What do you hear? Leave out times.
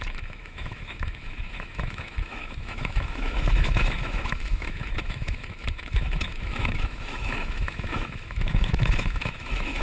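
Mountain bike running down a rough, dusty dirt singletrack.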